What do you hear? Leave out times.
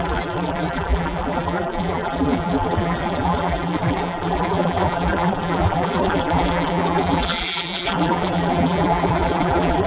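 Diesel freight locomotive hauling boxcars, its engine and wheels growing steadily louder as it approaches.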